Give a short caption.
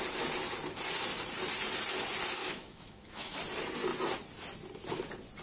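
Paper rustling and crinkling as stuffing is pulled out of a new handbag, with handling noises from the bag.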